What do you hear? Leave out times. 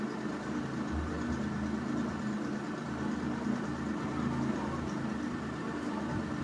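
A steady low machine hum with a constant hiss, unchanging throughout, like a running motor.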